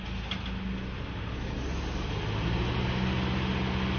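Tractor diesel engines running under heavy load, growing steadily louder as they strain to pull a stuck tractor out of soft gravel and mud.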